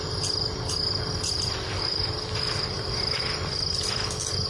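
Crickets chirping in a steady pulsing rhythm, a few high chirps a second, over a faint low hum, with a few soft clicks.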